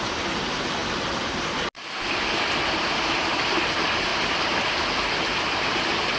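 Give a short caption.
Stream water rushing steadily.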